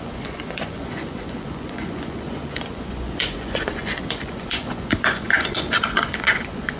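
Light clicks and crackles of plastic and cells being handled as the Anker PowerCore 13000's battery pack is pried out of its cut-open plastic case, where the cells are glued in. A few scattered clicks at first, coming thick and fast from about three and a half to six and a half seconds in.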